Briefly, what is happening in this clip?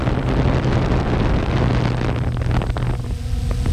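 DJI F550 hexacopter's motors and propellers running with a steady hum, with wind noise on the onboard camera's microphone.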